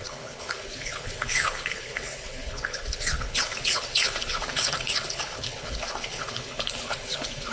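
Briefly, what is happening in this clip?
Maltese dog chewing crisp apple pieces.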